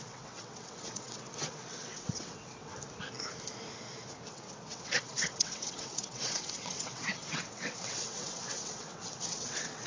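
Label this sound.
dog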